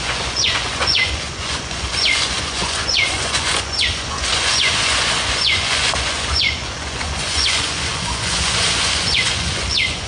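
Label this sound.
forest ambience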